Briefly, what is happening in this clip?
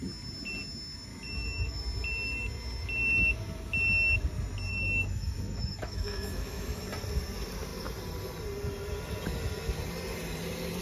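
Tamiya 1/14 Mercedes-Benz RC dump truck making warning beeps.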